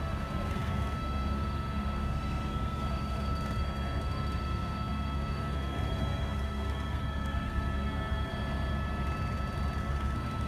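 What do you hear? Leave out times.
Helicopter in steady flight heard from on board: a constant low drone with several steady high whine tones above it.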